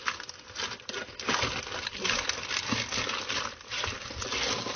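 A clear plastic sleeve crinkling and rustling irregularly as hands open it and slide out a rolled canvas. It gets louder near the end.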